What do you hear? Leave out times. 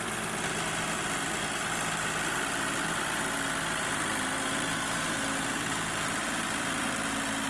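Small Kubota diesel tractor engine running steadily under load as it pulls a harrow.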